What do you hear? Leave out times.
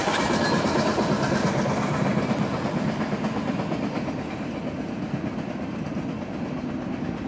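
Intermodal freight train cars rolling past close by: a steady rumble and clatter of steel wheels on the rails.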